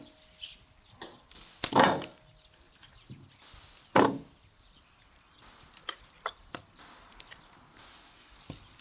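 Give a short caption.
Peeled potato wedges tipped by the handful into a stainless steel mixing bowl.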